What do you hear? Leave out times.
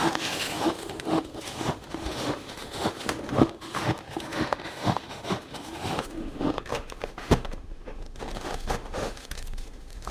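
Crushed ice being bitten and chewed close to the microphone: dense, rapid, crackly crunching, with a low steady hum underneath for most of the time.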